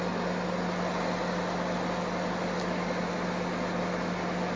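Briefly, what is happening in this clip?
AFK MWDGE 20 microwave oven running a heating cycle with a cup of water inside: a steady, even hum. It is heating again now that its relay and 5-watt resistors have been replaced.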